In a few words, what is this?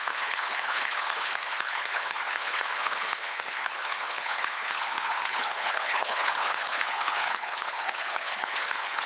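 applause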